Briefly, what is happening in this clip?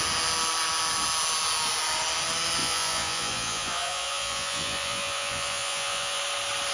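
Electric angle grinder running without a break, one steady motor tone whose pitch slowly sags and recovers a few times.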